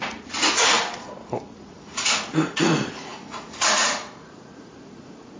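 Several short clattering, scraping bursts as the metal parts of a charcoal kettle grill are handled during assembly, with one sharp click in between, ending about four seconds in.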